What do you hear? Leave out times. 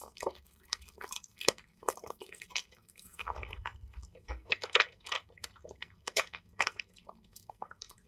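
A wet bar of lavender soap being lathered, making a continuous squishy, crackling foam sound full of small clicks.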